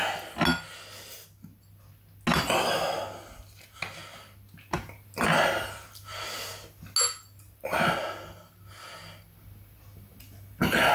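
A man breathing hard in short bursts, with gasps and coughs, from the burn of a Carolina Reaper chip on his tongue. A sharp clink of glass comes about seven seconds in.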